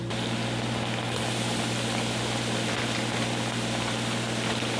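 Battered pickle slices frying in hot oil in an electric deep fryer: a steady sizzling and bubbling that sets in sharply just after the start, with a few sharp pops, over a steady low hum.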